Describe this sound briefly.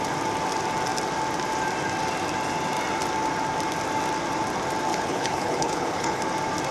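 Samgyeopsal (pork belly slices) sizzling in their fat on a round slotted tabletop grill plate: a steady dense crackle of fine pops. A steady high hum sits underneath.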